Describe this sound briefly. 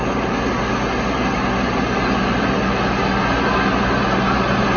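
Train cars rolling past on the track: a steady rolling rumble with a low hum, gradually growing louder.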